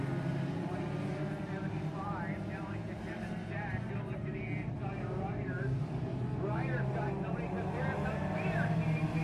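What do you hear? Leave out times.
A field of IMCA Sport Compact race cars, their four-cylinder engines revving around a dirt oval, pitch rising and falling as the cars accelerate, lift and pass.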